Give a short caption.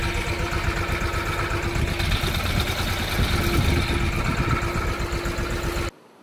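Small fishing boat's engine running steadily at idle, with wind and water noise, while the gill net is hauled aboard.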